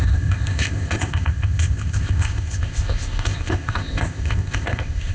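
Irregular light clicks and taps of a precision screwdriver and small parts on a smartphone's frame during disassembly, over a steady low hum.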